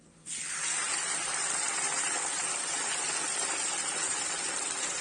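Freshly washed white gongura (sorrel) leaves dropped into hot oil in a kadai, sizzling loudly. The sizzle starts suddenly about half a second in and holds steady; the water on the leaves is hitting the hot oil.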